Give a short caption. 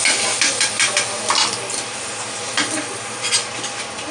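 Metal spatula clinking and scraping against a steel wok as fried potato pieces are lifted out of the hot oil.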